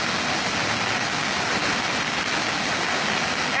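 Steady rushing noise of rain and running water, with no distinct events, until a voice comes in near the end.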